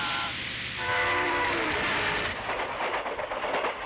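A train running past on the film's soundtrack, a continuous rumble, with its horn sounding as a chord of steady tones about a second in.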